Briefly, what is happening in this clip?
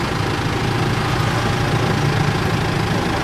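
A vehicle engine idling: a steady, even low hum.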